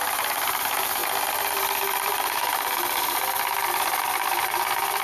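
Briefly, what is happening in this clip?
Small single-acting oscillating steam engine running steadily on compressed air, with a fast even beat and the hiss of exhausting air, driving an 18:1 gearbox and belt drive to a model paddle boat's paddle shaft.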